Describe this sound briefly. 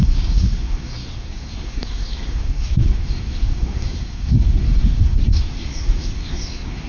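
Wind buffeting the microphone in uneven gusts, with small birds chirping in short, repeated calls in the background.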